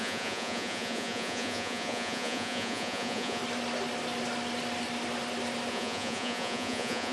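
A steady machine hum: a constant low tone with a fainter higher tone over a soft, even hiss, unchanging throughout.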